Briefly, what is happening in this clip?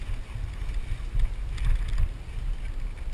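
Mountain bike rolling down a dirt forest trail: a steady low rumble of tyres and wind buffeting the microphone.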